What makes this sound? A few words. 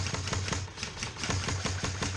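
airsoft gun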